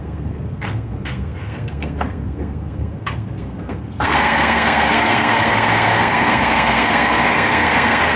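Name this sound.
immersion blender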